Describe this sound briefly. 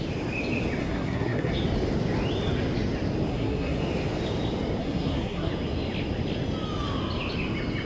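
Several wild birds chirping and calling, short trills and whistles scattered throughout, over a steady rushing background noise and a thin, steady high tone.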